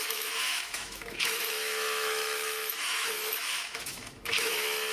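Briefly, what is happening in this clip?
DeWalt DCH263B cordless 20 V electro-pneumatic SDS Plus rotary hammer in chisel mode, its flat chisel hammering and chipping into a concrete block. It runs in several bursts with brief stops between them.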